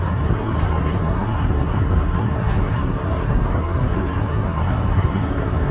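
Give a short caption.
A steady low mechanical rumble with a faint hum from running machinery. Short clicks and paper rustles come from manual pages being handled.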